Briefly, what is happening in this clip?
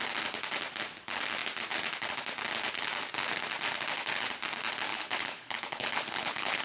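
Ground fountain firework spraying sparks with a steady hiss.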